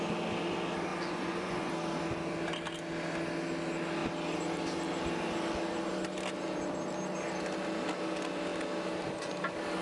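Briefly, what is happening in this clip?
A steady engine running, a constant hum made of several held tones.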